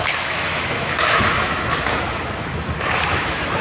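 Ice hockey play: two sharp cracks of puck contact, about a quarter second in and again just over a second in, over the steady hiss of skates scraping the ice.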